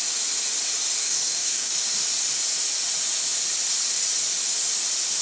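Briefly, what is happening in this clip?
Steady rushing hiss of a steam-hauled train on the move, with steam blowing past the open carriage window.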